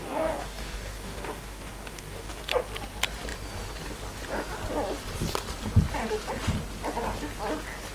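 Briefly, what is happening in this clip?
Eleven-day-old flat-coated retriever puppies squeaking in short, high calls while they nurse, the squeaks coming in scattered clusters throughout.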